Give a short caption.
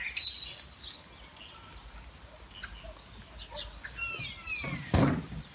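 Labrador puppies playing on a wooden pallet: scattered light knocks and scuffs of paws on the boards.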